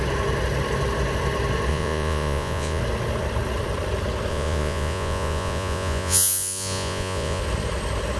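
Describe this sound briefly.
Heavy diesel machinery running steadily.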